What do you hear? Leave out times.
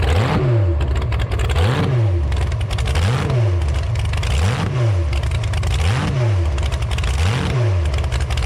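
T-bucket hot rod engine running and revved up and down over and over.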